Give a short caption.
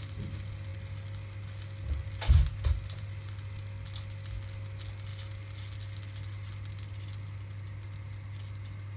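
A block of butter sizzling steadily as it melts in a pan on the stove.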